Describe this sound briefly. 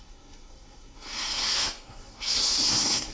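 A person slurping hot ramen noodles from a bowl: four hissing slurps.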